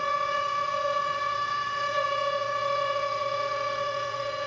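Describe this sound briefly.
Steel wheels of a caboose squealing as it is pulled slowly along rails onto a trailer.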